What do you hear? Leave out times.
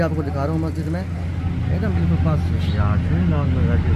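Untranscribed voices of people talking, over the steady low hum of a vehicle engine.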